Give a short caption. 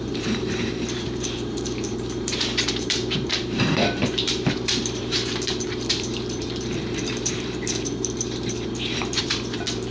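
A corgi licking a plate clean on a tile floor: runs of quick, irregular licks and small clicks as the plate is nudged about, over a steady low hum.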